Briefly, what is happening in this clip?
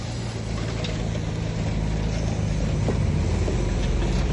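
Heavy diesel engine of a Komatsu bulldozer running steadily while working.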